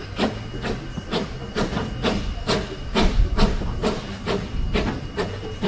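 Two-foot-gauge steam locomotive Monson No. 3, a Forney tank engine, chuffing steadily at a little over two exhaust beats a second as it pulls the train, heard at close range from just behind its coal bunker, over a low rumble of the running train.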